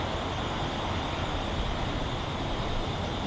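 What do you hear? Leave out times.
Jet airliner engines at takeoff power. An MD-80-series jet with rear-mounted engines climbs away.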